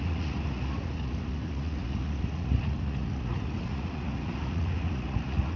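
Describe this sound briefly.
A moored car ferry's engine running steadily: a low, even rumble, with a few short sharp knocks over it.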